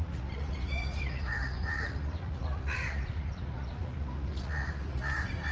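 Crows cawing: short harsh calls, a pair about one and a half seconds in and a run of four near the end, over a steady low rumble.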